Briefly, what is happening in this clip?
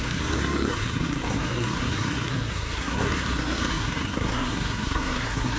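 KTM enduro dirt bike engine running close up, heard from the rider's seat, its revs rising and falling steadily with the throttle as it climbs a rocky trail. Wind noise and rattling from the bike run under it.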